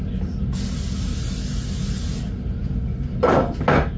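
Aerosol cooking spray hissing in one steady burst of about two seconds as it coats a baking dish, followed by a sharp knock near the end.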